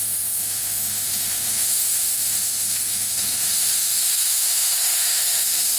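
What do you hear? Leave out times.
Wild boar roast searing in hot pomace olive oil in a heavy-based frying pan, sizzling steadily as it is turned with tongs to brown each side.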